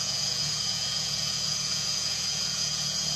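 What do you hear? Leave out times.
A small battery-powered DC motor starting up and spinning a rewound washing-machine motor through a shaft coupling.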